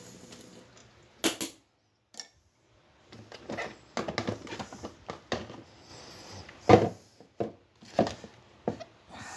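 Plastic blender jugs and a sieve being handled on a granite countertop: a string of irregular knocks, clunks and taps, the loudest about six and a half seconds in, with a short quiet gap about one and a half seconds in.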